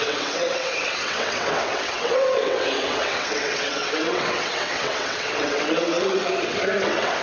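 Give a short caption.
Electric R/C stadium trucks racing on an indoor dirt track: a steady wash of motor and tyre noise in a large hall, with no break in it.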